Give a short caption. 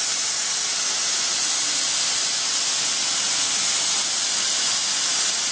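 CNC plasma torch cutting sheet metal: a loud, steady hiss of the plasma arc and its gas jet.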